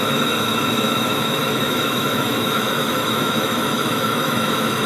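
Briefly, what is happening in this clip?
Handheld butane pencil torch hissing steadily, with a few faint steady whistling tones in the hiss, as its flame heats a small steel spring to red heat for hardening.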